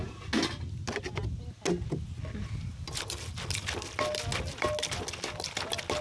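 Wooden pestle pounding green papaya salad in an earthenware mortar: quick knocks of wood on the clay bowl and the shredded papaya. The knocks are sparse at first, then come fast and close together from about two and a half seconds in.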